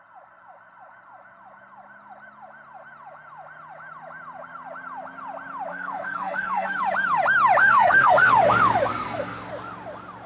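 An emergency vehicle siren on a fast yelp, sweeping up and down about three times a second, with a low vehicle rumble beneath it. It grows steadily louder as it approaches, is loudest about eight and a half seconds in as it passes, then fades and cuts off near the end.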